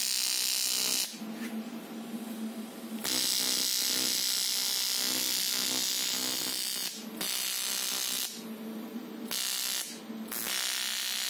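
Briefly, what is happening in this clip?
AC TIG welding arc on a cast aluminium wheel, from an Aurora Pro Inter TIG 200 AC/DC Pulse welder.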